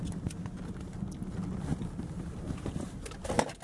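Interior road noise of a Toyota driving slowly: a steady low rumble with scattered light clicks and knocks, and one sharper knock about three and a half seconds in.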